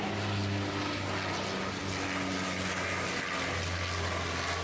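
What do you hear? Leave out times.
A small airplane flying overhead: a steady engine drone with a pitch that drifts slightly.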